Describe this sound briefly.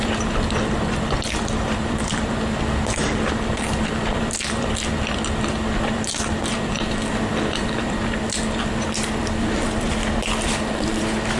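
Close-miked eating: biting and chewing fried bhatura bread.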